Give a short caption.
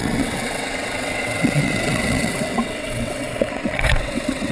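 Underwater sound through a scuba diver's camera.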